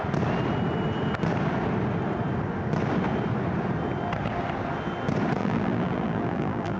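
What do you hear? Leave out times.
Aerial firework shells launching and bursting in quick succession, with many sharp reports over a continuous dense noise.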